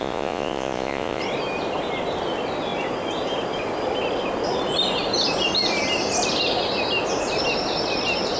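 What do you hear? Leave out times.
Many songbirds singing at once, overlapping chirps, warbles and fast repeated-note trills, over a steady low rushing background.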